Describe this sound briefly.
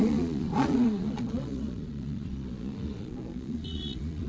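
Several superbike engines being revved with throttle blips.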